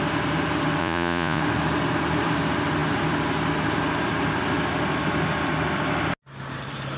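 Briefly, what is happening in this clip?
Heavy trucks running on a dirt road.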